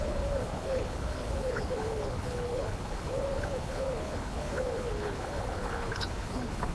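A bird's low cooing call, a run of soft hoots repeated about twice a second that fades out about five and a half seconds in, over low wind rumble on the microphone.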